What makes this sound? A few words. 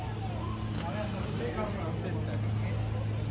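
voices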